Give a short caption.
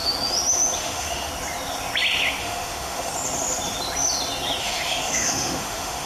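Wild birds calling over a steady insect chorus: a continuous high insect trill and hum.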